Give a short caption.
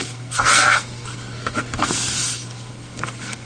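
Visconti fountain pen nib scratching across paper in short strokes.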